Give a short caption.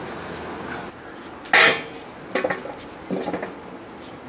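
Knife cutting raw plantain into small pieces over a stainless steel bowl.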